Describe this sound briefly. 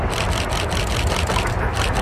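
Baldwin 2-8-2 Mikado steam locomotive EBT 16 working under load.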